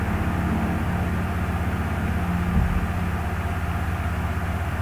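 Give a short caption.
A steady low mechanical hum or drone with no speech, holding level throughout.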